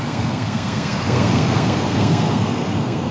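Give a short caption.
Ocean surf breaking and washing up on a beach, a steady rushing sound.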